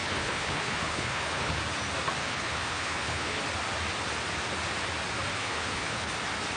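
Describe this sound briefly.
A steady, even rushing noise with no pitch or rhythm, broken only by two faint ticks.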